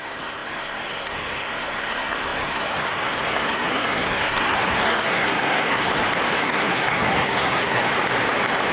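Audience applauding: dense clapping that swells over the first few seconds and then holds steady.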